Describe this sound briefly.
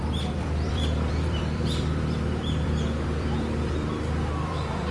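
Construction machinery's engine running steadily with a low hum.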